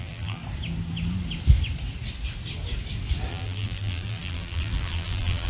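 A small bird chirping over and over, short falling chirps about two a second, with a few higher calls near the end. Under it runs a low uneven rumble, with a thump about one and a half seconds in.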